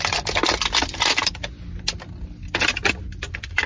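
Thin clear plastic toy wrapper crinkling and crackling in hands as a small figure is worked out of it, in irregular crackles with a short lull midway.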